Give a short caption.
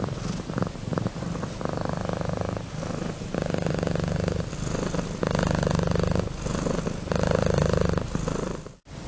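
Mother cat purring softly and steadily while her kittens nurse.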